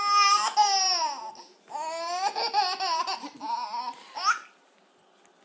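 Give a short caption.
Baby laughing in high-pitched fits.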